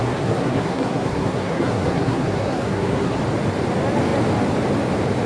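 Waterfall in full spate: a steady rush of muddy, fast water pouring over rocks and rapids.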